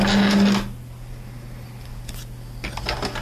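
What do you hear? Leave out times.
Pfaff Creative 1469 computerized sewing machine running at a steady speed, stitching through fabric.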